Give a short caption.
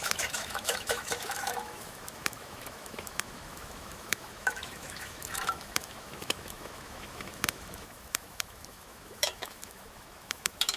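Water poured from a plastic bottle into a metal camp kettle, splashing and trickling.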